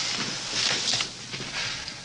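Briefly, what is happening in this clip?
Soft table noise.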